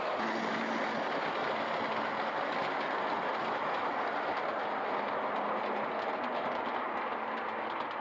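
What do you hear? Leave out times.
O scale model passenger train, a Lobaugh Union Pacific FEF 4-8-4 pulling Walthers cars, running steadily on the layout track. Its metal wheels give a continuous rolling rumble, clicking over the rail joints.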